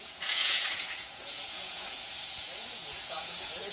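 Compressed-air paint spray gun hissing steadily as paint is sprayed on. A louder burst of spray comes about half a second in and lasts about a second.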